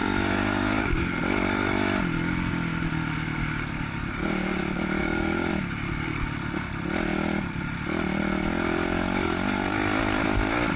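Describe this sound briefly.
Honda CRF250 dirt bike's single-cylinder four-stroke engine under way off-road, the revs rising and falling over and over as the throttle is worked, with occasional knocks and clatter.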